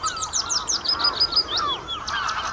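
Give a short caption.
Common whitethroat singing its short, scratchy warbling phrase several times over, with pauses between, against a continuous dense chorus of other birds' chirps and calls.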